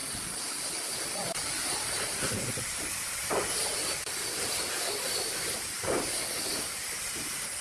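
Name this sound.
wood knocks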